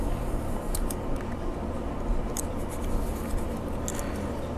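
Metal lever pick scraping and clicking against the levers inside an Ingersoll CS ten-lever lock held under tension, with a handful of short sharp clicks at uneven intervals.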